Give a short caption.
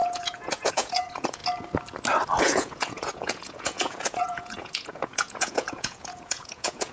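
Close-miked mukbang eating sounds: a person biting, sucking and chewing braised grass carp, with dense irregular wet smacks and lip clicks and a few heavier slurps. A faint, intermittent high tone sits underneath.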